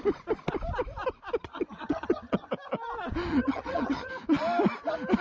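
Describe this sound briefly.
A mountain bike rattling and knocking as it rides down a rough, muddy dirt trail, with many short rising and falling whines over the rattle.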